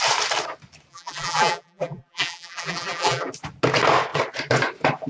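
The packaging of an Upper Deck SP Authentic hockey card box being torn open and crumpled by hand, in irregular crackling bursts, loudest about three and a half seconds in, as the packs are pulled out and set down.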